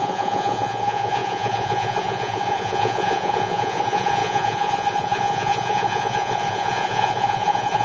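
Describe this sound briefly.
Metal lathe running under load as its tool turns a steel workpiece: a steady mechanical hum with a steady whine.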